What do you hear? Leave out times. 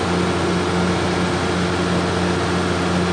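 Cummins QSK23-G7 inline-six diesel engine of a 750 kW generator set running steadily at its rated 1800 rpm, unloaded on a test run. A constant deep hum with an even roar over it, no change in speed.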